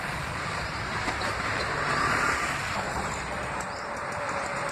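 Steady background noise of road traffic, with no single event standing out.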